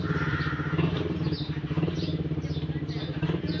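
Baby otter calling with short, high chirps, about two a second, over a steady low mechanical drone.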